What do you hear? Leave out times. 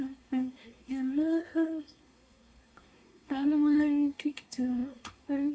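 A woman humming a tune to herself in two short phrases with a pause between them.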